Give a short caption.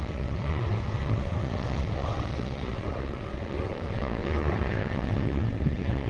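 Jet airliner engines running, a steady roar heard across the airfield.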